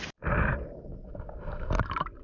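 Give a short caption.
Muffled underwater sound from a camera submerged in a shallow gravel stream: a low rumble of moving water with gurgles and a few short knocks. Almost nothing high comes through, as is usual for a camera in a waterproof housing.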